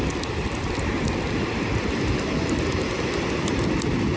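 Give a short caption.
Steady outdoor rumble of wind and sea surf, with a few faint scattered ticks.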